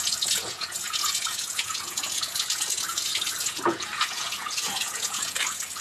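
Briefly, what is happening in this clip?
Water running and splashing, with scattered sharp clicks and scrapes as a large gourami is cut open with scissors and cleaned on a wet floor.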